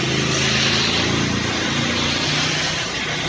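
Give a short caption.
Motorcycles riding past on a flooded, rain-soaked road, their engines running and tyres hissing through the water, over a steady hiss of rain.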